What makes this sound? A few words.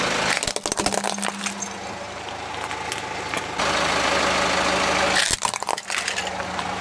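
car crushing toys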